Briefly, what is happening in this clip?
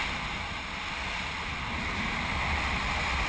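Wind rushing over the microphone of a helmet-mounted camera in a BASE jump freefall from a cliff, a steady rush of air noise.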